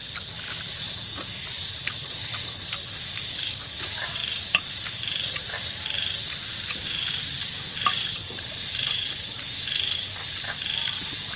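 Night chorus of frogs and insects: a steady high trill with a call repeating about once a second, and a few sharp clicks scattered through it.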